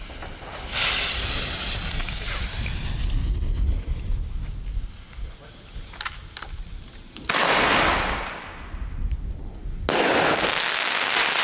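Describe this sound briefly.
Weco Fantastic 4 single-shot firework mortar tube going off.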